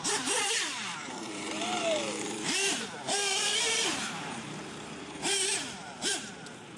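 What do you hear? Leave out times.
Clockwork-modified Picco Boost .28 two-stroke nitro engine in an RC truck revving in several loud bursts, its pitch rising and falling with the throttle, while still on its first tanks of break-in fuel.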